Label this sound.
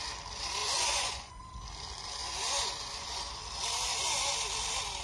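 RC truck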